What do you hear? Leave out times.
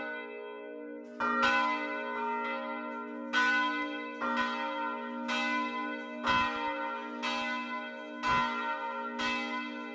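Church bells ringing together in full peal (plenum), heard close up from inside the belfry.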